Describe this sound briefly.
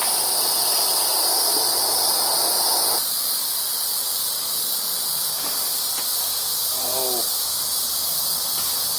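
Steady high-pitched drone of insects, a chorus of cicadas or crickets, with a few faint clicks and two short wavering calls along the way.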